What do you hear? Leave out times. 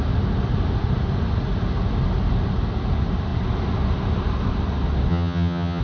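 Road and tyre noise inside the cabin of a moving car.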